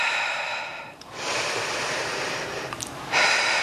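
A woman breathing audibly into a close microphone: about three long breaths in and out, each a second or more, paced with the curl and extend of single-arm bicep curls on a reformer strap.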